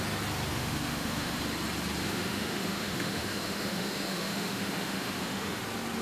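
Mercedes-Benz 190E engine idling steadily, under a constant hiss.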